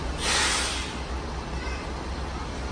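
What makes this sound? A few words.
bus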